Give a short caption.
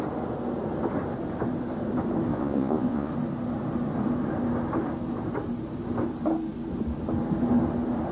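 A train running, with a steady engine hum and rattle.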